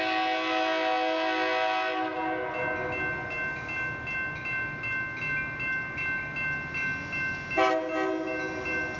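Metra commuter train's locomotive horn blowing a long blast that ends about two seconds in, then a short blast near the end, as the train approaches a grade crossing. Under it, the crossing's warning bell dings about twice a second, and the low rumble of the approaching train grows.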